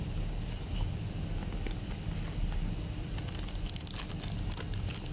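Clicks and taps of plastic air-vent housings being handled, sparse at first and thickening in the second half, over a steady low hum, ending with a brief loud rustle.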